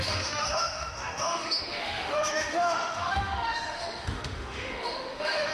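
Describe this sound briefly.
Basketball game in a gym: a basketball bouncing on the hardwood floor, with sneakers and the indistinct calls of players and spectators echoing in the large hall.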